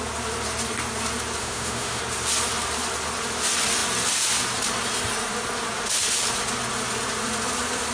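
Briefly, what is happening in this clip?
Honey bee colony buzzing steadily, an exposed hive in an opened wall, with a few short knocks and clicks from work on the wall.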